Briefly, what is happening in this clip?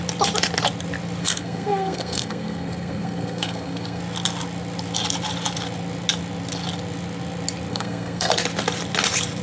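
Light clicks and taps of kitchen items being handled, a glass jar of cinnamon sticks and a small enamel coffee pot.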